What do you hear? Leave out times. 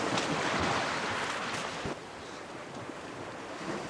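Wind buffeting the microphone over the steady wash of sea surf.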